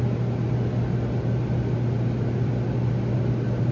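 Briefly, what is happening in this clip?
A steady, low mechanical hum that holds an even pitch and level throughout.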